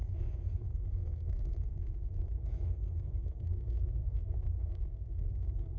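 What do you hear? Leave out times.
Steady low rumble of wind buffeting and road vibration picked up by a camera mounted on a road bike's handlebars as it rolls along a rough lane, with faint scattered rattles.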